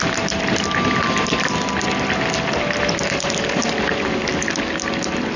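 Wood fire crackling in a small metal fire pit: a dense, irregular run of sharp pops and snaps over a steady hiss.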